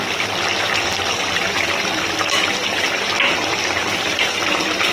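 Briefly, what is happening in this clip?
Thick chickpea curry gravy boiling in an aluminium kadai, bubbles bursting with a steady plopping and popping.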